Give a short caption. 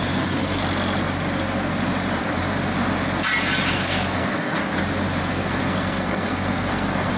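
Mobile concrete mixer running steadily, its three-phase motor and drum giving a continuous mechanical drone with a low hum.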